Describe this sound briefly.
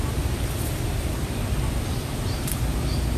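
Steady low rumble with a few sharp clicks scattered through it and faint, short high chirps.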